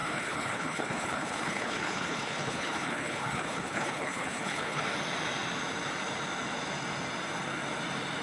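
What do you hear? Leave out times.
MAPP gas hand torch burning with a steady hiss, its flame held on a hedge trimmer's exhaust pipe to burn the carbon out of it.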